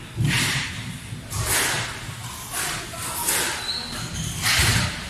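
About five separate thuds and knocks at uneven intervals, echoing around a large squash hall, with faint murmured voices between them.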